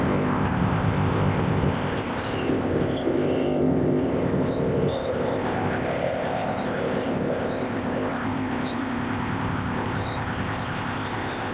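Steady road traffic noise from cars and a bus passing on a busy road. Engine hum shifts in pitch in the middle as vehicles go by.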